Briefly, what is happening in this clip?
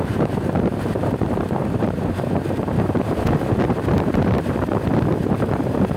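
Wind buffeting the microphone of a rider on the move, a steady rumbling rush with road and traffic noise underneath.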